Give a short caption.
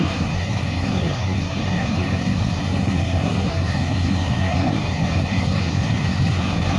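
Kartaar 4000 combine harvester running steadily as it cuts ripe rice, a continuous engine drone with a low hum.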